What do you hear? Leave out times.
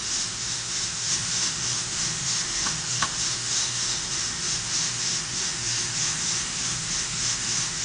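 Coffee beans tumbling in the rotating drum of a Probat GG150 roaster during a roast: a steady hissing rustle with a fast, even pulse, over a low hum from the roaster's motors and fan.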